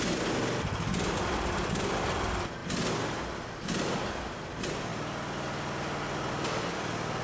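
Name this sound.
lawn tractor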